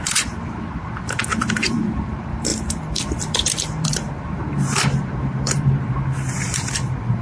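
Squishy rubber toy squeezed and released in a puddle of slime, sucking it up with a series of short wet squelches and clicks, over a faint steady low hum.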